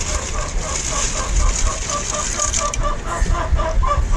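Soaked, drained rice poured from a bowl into a pot of boiling broth, a hiss that stops about three seconds in. Throughout, a bird calls nearby in a quick, even run of short notes, about five a second.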